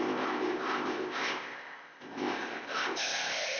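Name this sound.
metal file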